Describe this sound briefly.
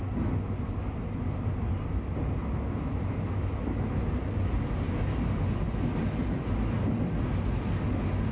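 Toei 5500 series subway train heard from inside the car, running at a steady speed: a continuous rumble of wheels on rail with a steady low hum.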